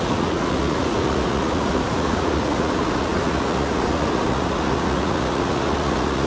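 Steady rushing of a river's rapids and whitewater, an even noise with no breaks.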